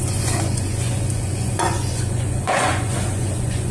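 Wire whisk stirring thick chocolate sponge batter in a glass bowl, faint, with two clinks of the whisk against the glass, about two and three seconds in.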